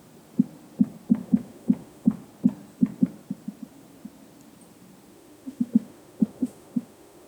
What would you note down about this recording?
woodpecker in village soundscape